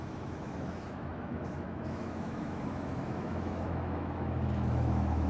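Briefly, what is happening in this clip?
Aerosol spray paint can hissing in long bursts with short breaks between them, over street traffic noise.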